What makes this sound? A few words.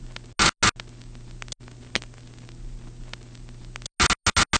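static noise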